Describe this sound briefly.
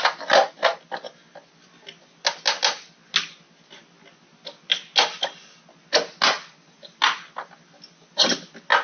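Irregular sharp clicks and knocks of the valve cover being worked by hand onto the cylinder head of a Land Rover Series III 2.25-litre diesel engine, over its new cork gasket.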